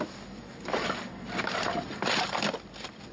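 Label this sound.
wood debris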